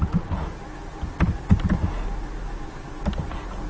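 Typing on a computer keyboard: three short runs of keystrokes with pauses between, over a low steady hum.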